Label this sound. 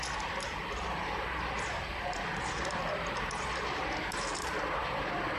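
metal parts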